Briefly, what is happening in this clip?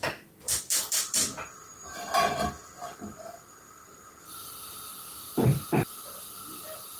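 Kitchen clatter at the stove: a quick run of sharp clicks and knocks.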